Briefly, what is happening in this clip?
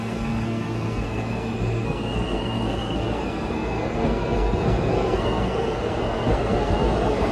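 New York City R160 subway train pulling out of the station, its traction motors whining at pitches that jump up and down in steps while the wheel and car rumble builds as it gathers speed.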